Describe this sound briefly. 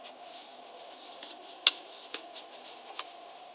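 Cabin noise of a vehicle driving over desert sand.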